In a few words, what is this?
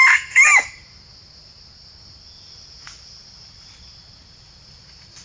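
rooster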